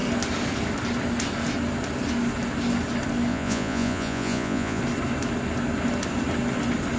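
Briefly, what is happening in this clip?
Welly Puffing Machine S-3 grain snack extruder running steadily while puffing brown rice through a flat nozzle: a constant motor and screw hum under a dense noise.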